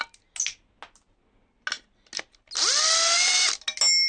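Cordless drill with a socket spinning out small bolts from a timing-cover shield. The motor whines, rising in pitch for about a second near the end, with small clicks in between, then a sharp metallic clink that keeps ringing.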